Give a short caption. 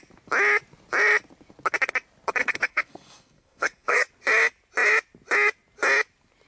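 Duck quacking close by.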